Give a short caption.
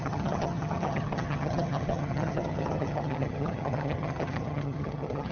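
Truck driving over a rough dirt road.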